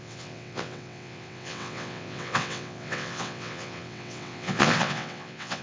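Electric garage door opener running with a steady hum as the overhead door rises. Several knocks and rattles sound over it, the loudest about four and a half seconds in.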